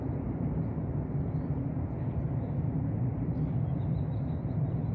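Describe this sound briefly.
Distant steady low rumble of an Airbus A321 airliner's jet engines as it comes in to land, with faint bird chirps here and there.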